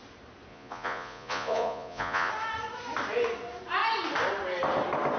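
Table tennis ball clicking sharply off paddles and table during a rally, a few hits starting about half a second in, with people's voices over the second half.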